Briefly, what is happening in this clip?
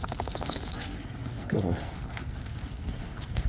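Scattered light footsteps, small clicks and rustling from a person walking a small dog on grass and pavement.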